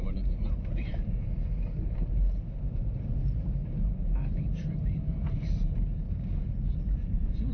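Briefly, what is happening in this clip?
Car interior while driving.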